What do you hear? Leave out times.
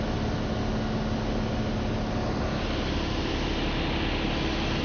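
Cessna 182 single-engine piston aircraft droning steadily in cruise, engine and propeller heard from inside the cabin.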